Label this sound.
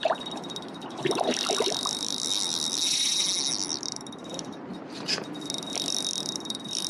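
insects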